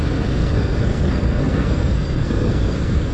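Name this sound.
motorcycle engine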